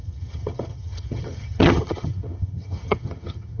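Boxed firework cakes being handled and set down: scattered light knocks and rustles, with one heavy thud about two seconds in.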